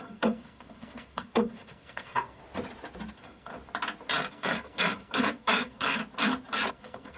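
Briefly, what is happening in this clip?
Hand ratchet working loose small imperial bolts on sheet-metal fixings.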